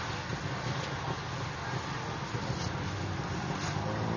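Steady hum of street traffic, with a vehicle engine speeding up, rising in pitch near the end.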